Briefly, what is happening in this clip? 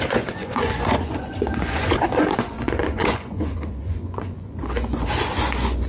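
Cardboard packaging being handled and opened: irregular rustling, scraping and tapping of the box and its flaps.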